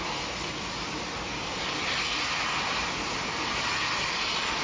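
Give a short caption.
Steam locomotive No. 850 Lord Nelson hissing loudly as steam vents from its open cylinder drain cocks.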